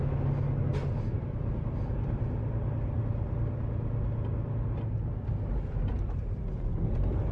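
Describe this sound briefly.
Semi-truck diesel engine running at low speed, heard from inside the cab as the truck rolls slowly. The engine note swells and eases a few times.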